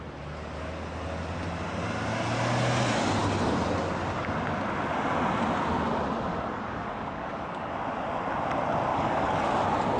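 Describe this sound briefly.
Cars passing on a street.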